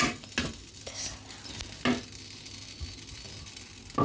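Bacon frying with a faint sizzle in a pot while a utensil stirs it, giving several sharp knocks against the pot; the loudest pair of knocks comes near the end.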